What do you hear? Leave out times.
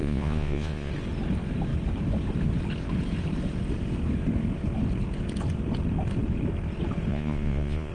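Wind buffeting the microphone in a small open boat, over a faint steady hum.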